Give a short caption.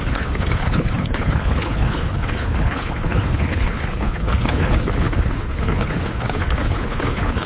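Mountain bike riding down rocky singletrack, heard from a helmet-mounted camera: a steady rush of wind on the microphone, with the tyres crunching over gravel and loose rock and the bike rattling over many small bumps.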